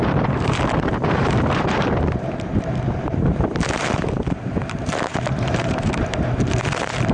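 Wind buffeting the microphone over the rush of water along the hulls of a Newick Tremolino trimaran sailing fast in gusty wind. Hissing surges of spray sweep over the boat, one about three and a half seconds in.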